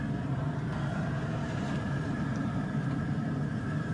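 High-pressure propane burner running under a steaming crawfish boil pot: a loud, steady low rumble that does not change.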